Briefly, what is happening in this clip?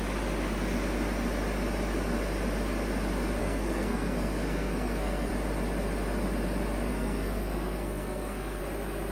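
Orbital TIG welding machine running through an automatic weld: a steady machine hum and hiss.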